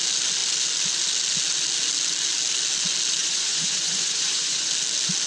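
Steady, even rushing hiss while a sky cycle is pedalled along its high overhead cable, with a few faint soft knocks.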